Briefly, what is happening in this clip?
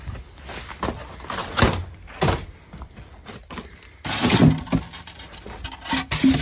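Hard household objects being handled and shifted, making irregular clatters, knocks and thunks.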